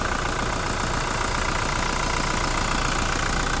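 2019 Toyota Fortuner's four-cylinder turbodiesel idling steadily, heard close up in the open engine bay. It runs smoothly and quietly.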